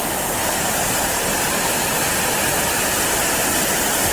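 Foaming whitewater of a creek tumbling over rocks below a waterfall: a steady, even rush of water.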